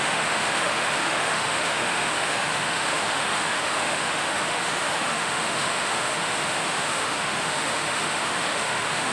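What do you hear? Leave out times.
Heavy rain falling steadily onto a road covered in standing floodwater, the drops splashing into the water in an even, unbroken hiss.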